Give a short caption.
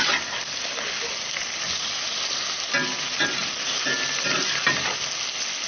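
Venison backstrap pieces sizzling in butter and olive oil in a cast-iron skillet on a wood cook stove.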